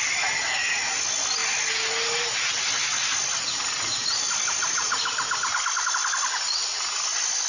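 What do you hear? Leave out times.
Nature ambience of insects and birds: a steady, high, regular insect chirring.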